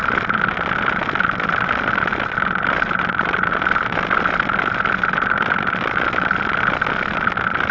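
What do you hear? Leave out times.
Steady running sound of a Gazelle Paris C7 e-bike being ridden: an unbroken hum with a constant mid-pitched whine over an even rushing noise, holding level throughout.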